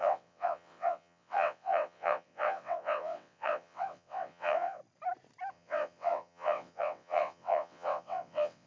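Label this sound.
beagle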